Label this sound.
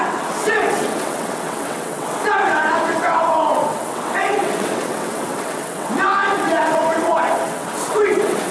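rowing machine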